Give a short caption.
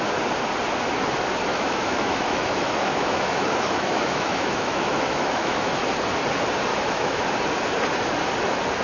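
Steady, even rushing noise aboard the coastal ship MS Finnmarken under way, the sound of water and air moving past the ship, with a faint low hum underneath.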